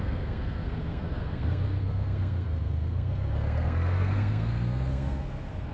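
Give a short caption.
Jeepney's diesel engine running while it drives, with road and tyre noise.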